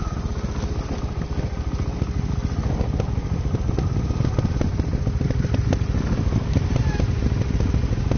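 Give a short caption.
Trials motorcycle engine running steadily, heard close up from on the bike.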